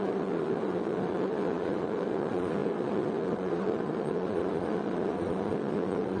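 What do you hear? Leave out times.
Steady drone of ship engines and machinery, a constant low hum with no change in level.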